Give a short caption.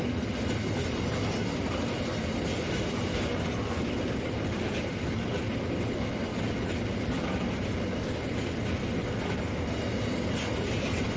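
A train's wagons rolling steadily past, with the clickety-clack of wheels over rail joints.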